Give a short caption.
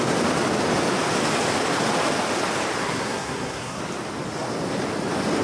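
Ocean surf.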